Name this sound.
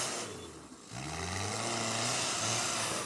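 backhoe loader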